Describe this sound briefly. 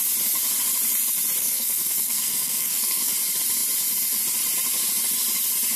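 Compressed air from an air-compressor blow-gun nozzle hissing steadily and loudly into a plastic water bottle. A piece of paper towel is tumbling around inside the bottle, drying it out.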